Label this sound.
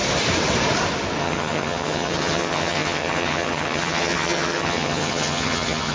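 ocean waves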